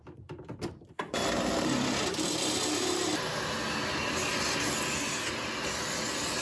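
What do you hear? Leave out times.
A few light clicks and taps of hands at screw terminals.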